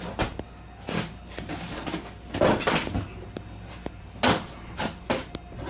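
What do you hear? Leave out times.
Scattered knocks, clicks and rustles of things being handled and set down in a kitchen.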